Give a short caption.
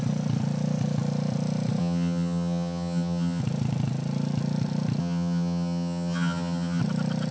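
Motorcycle engine of a moto araro idling steadily through a newly fitted aftermarket 'bang-bang' exhaust muffler, a loud, even run of rapid exhaust pulses.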